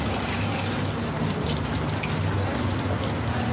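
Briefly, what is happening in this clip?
Water from a garden hose running steadily, pouring and splashing over a dog's wet coat and onto concrete as the dog is rinsed.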